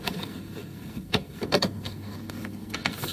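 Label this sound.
cabinet trim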